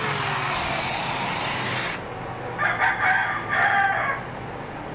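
Handheld electric drill running as it bores a bolt hole through a motorcycle's front fender, its motor pitch falling, then cutting off suddenly about two seconds in. About half a second later a rooster crows once, for about a second and a half.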